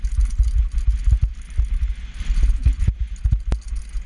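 Mountain bike pulled at speed over a rough dirt track: an uneven low rumble of jolts and rattles, with a couple of sharp knocks near the end.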